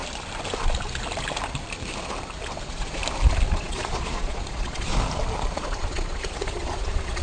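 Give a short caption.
Water trickling and pouring from a pipe outlet into the plastic-cup buckets of a small homemade garden-pond water wheel.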